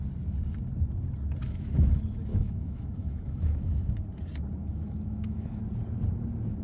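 Engine and road rumble inside the cabin of a moving car, steady and low, with one louder thump a little over one and a half seconds in.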